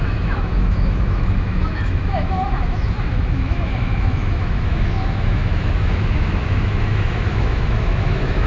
Traffic Sound, Sitting below the track, MRT train passes
Sony PCM D50+ Soundman OKM II
Beitou District, Taipei City, Taiwan, 18 July 2014, ~18:00